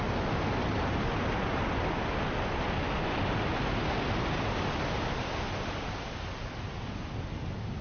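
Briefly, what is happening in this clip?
Ocean surf: waves breaking and washing in.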